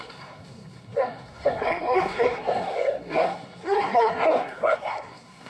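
Dogs barking and yipping in bouts, with one sharp, loud bark about four and a half seconds in.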